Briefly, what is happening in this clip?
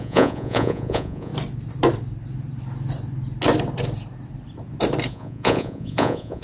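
Machete chopping and splitting bamboo.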